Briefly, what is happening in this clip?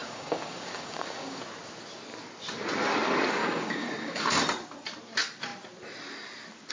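A sliding glass patio door rolling along its track with a rising rush.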